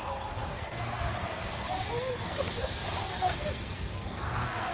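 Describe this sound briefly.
Whine of the small Hobbywing 2030 brushless motor in a 12-inch RC micro hydroplane running on the water, its pitch rising and falling with the throttle through the laps.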